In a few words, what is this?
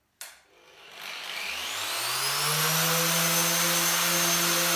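angle grinder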